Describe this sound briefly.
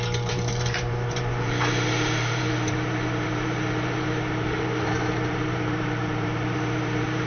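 Microwave oven running.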